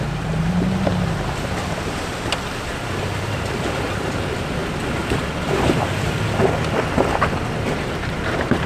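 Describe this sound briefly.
Off-road SUV engine running at low revs, the pitch rising and falling, while the tyres splash through water and knock over rocks.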